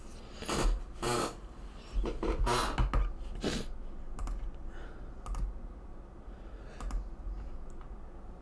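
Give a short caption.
Computer keyboard typing and mouse clicks.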